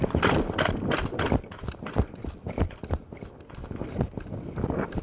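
Gas-blowback airsoft guns firing in irregular semi-automatic shots, each a sharp clack. The shots come quickly in the first second and a half, then more scattered.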